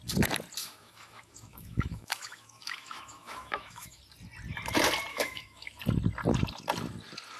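Water splashing and sloshing in several short, separate bursts.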